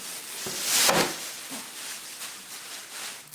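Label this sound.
knife chopping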